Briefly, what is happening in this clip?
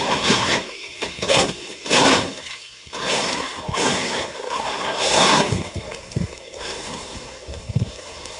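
Dry fallen leaves crunching and rustling in irregular bursts, with a faint steady whine from an RC crawler truck's electric motor and gears at times.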